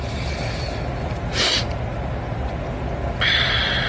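A short, sharp breath close to the microphone about one and a half seconds in, and a longer hissing breath-like noise near the end, over a steady low background hum.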